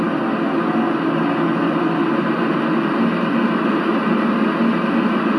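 An ESU sound decoder in an LGB G-scale model of an RhB Ge 4/4 III electric locomotive plays the standing locomotive's running sound through its loudspeaker: a steady, even rushing noise like cooling blowers, with no pitch change while the model stands still.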